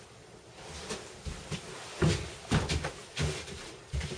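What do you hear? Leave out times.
A series of irregular light knocks and short rustles.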